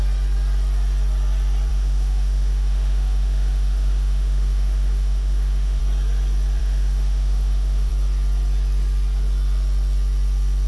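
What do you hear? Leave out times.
Loud, steady electrical mains hum, a deep 50 Hz drone with a ladder of higher overtones, unchanging throughout.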